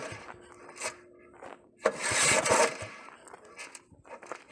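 Two rasping pulls on the Goldoni walking tractor's engine starter, one at the start and one about two seconds in, with scraping between; the engine does not catch.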